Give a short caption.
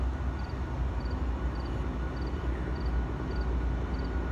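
Diesel-electric locomotive approaching slowly.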